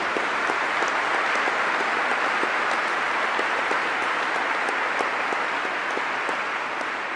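Audience applauding steadily, the clapping easing off slightly near the end.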